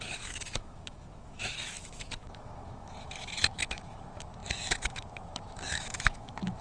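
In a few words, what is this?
hook knife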